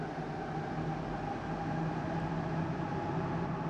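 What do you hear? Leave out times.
Alstom NS-16 rubber-tyred metro train accelerating out of an underground station.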